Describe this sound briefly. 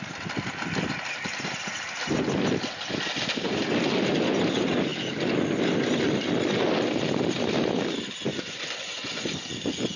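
Radio-controlled Tamiya Bullhead monster truck driving over grass: its electric drive whines, rising and falling with the throttle.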